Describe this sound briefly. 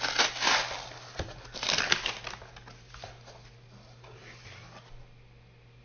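Cardboard box being torn open by hand.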